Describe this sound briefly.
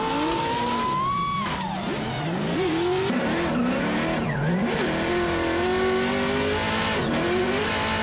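Drift cars sliding in tandem, their engines revving up and down over and over as the drivers work the throttle, with tyres squealing and skidding through the slide.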